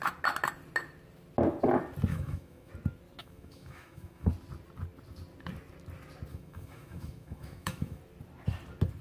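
A plastic rice paddle scraping and knocking against a glass mixing bowl while seasoned cooked rice is mixed. A quick run of light taps comes first, then a louder cluster about a second in, a sharp knock about four seconds in and scattered taps after.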